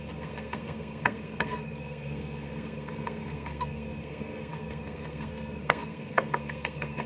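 A chef's knife slicing garlic cloves on a plastic cutting board: irregular light taps of the blade on the board, a few sharper knocks about a second in and again near the end. A steady background hum runs underneath.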